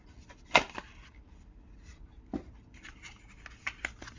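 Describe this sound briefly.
Cardboard and paper packaging being opened by hand: scattered sharp taps and snaps of cardboard, a few of them much louder than the rest, with stretches of paper rustling and tearing.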